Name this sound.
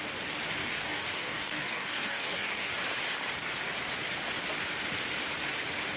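rain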